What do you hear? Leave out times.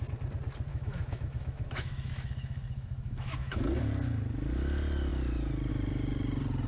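Honda CRF230F dirt bike's single-cylinder four-stroke engine running as it is ridden over rough trail, its pitch rising and falling with the throttle.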